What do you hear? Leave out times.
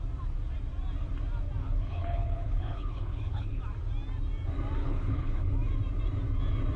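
Scattered, indistinct voices of players and onlookers calling and chatting, over a steady low rumble.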